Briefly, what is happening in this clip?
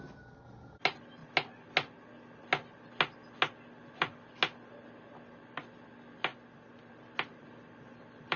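Kitchen knife chopping green papaya on a wooden cutting board.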